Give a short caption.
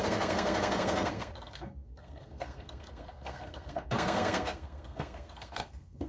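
Electric home sewing machine stitching a zipper to a bag lining in stop-start runs.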